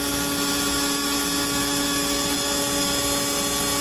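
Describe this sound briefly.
CNC router spindle running steadily while its bit carves a wooden sign, a constant whine at several pitches over the rushing noise of the cut.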